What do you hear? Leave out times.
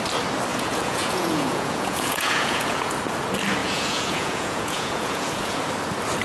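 Steady low hiss of ambient background in a large, empty derelict building, with a few sharp taps and clicks scattered through it.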